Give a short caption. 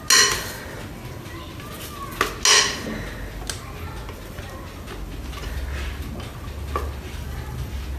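Spatula knocking against the rim of a mixing bowl as sponge-cake batter is scraped out onto a baking tray: scattered sharp taps.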